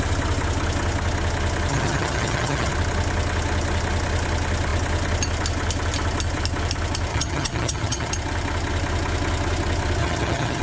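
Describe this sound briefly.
An engine idling steadily with a low, even drone.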